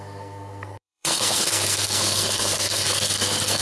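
About a second of faint room hum, then a cut to a steady crackling sizzle and bubbling from pans on an induction hob: sausage slices frying beside spaghetti boiling in oat milk.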